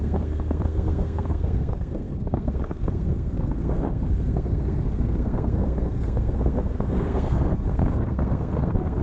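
Wind buffeting the microphone of a moving motorcycle, crackling and gusty, with the motorcycle's engine and road noise as a steady low drone underneath.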